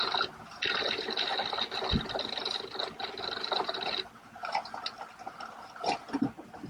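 Aluminium foil crinkling and rustling as a foil-wrapped takeout item is unwrapped by hand. It comes in a long stretch of rustling, then a quieter gap with a few small clicks, then one more short burst of crinkling near the end.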